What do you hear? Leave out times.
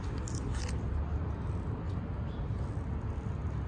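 Steady low outdoor rumble.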